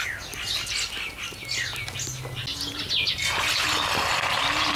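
Birds chirping, with a low call repeating about once a second. About three and a half seconds in, a piece of mustard-coated fish goes into hot oil in an iron wok and starts sizzling loudly.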